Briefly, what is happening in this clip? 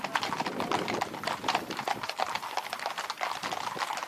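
Hooves of many ridden horses walking on a tarmac lane: a dense clip-clop of overlapping hoofbeats.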